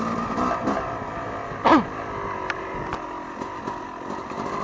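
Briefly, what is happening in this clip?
Off-road dirt bike engine heard from on board, its pitch rising and falling with the throttle as it rides a rough trail, with short knocks and rattles from the bumps.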